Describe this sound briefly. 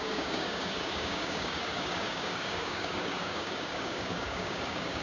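Model train rolling along its track close by: a steady whirring rumble of wheels on rail and motor.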